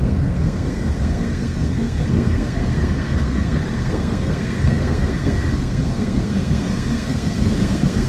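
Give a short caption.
Railway carriage running along the track, heard from inside the coach: a steady rumble of the wheels on the rails.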